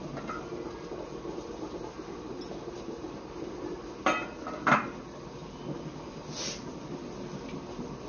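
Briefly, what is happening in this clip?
Dishes and cutlery clinking and clattering, with water running in the background.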